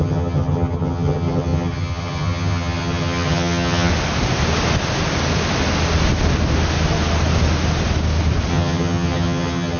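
Wind rushing on the microphone aboard an open canal tour boat, over the steady low hum of the boat's engine. The rush grows louder a couple of seconds in.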